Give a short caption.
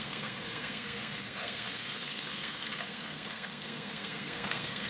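Whole fish frying in hot oil in a pan.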